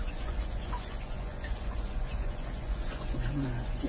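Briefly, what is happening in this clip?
Small drips and light splashes of water as hands and a plastic basket move in a shallow pond, with scattered faint clicks, over a steady low hum.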